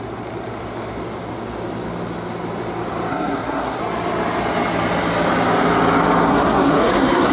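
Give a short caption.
Road traffic.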